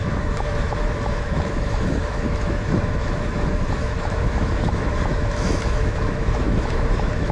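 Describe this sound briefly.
Wind buffeting the microphone of a bicycle-mounted camera while riding, over the steady rolling noise of bicycle tyres on asphalt, with a steady hum throughout.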